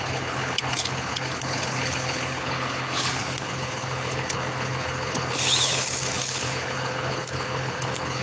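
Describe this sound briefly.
Steady mechanical hum of an engine or motor running.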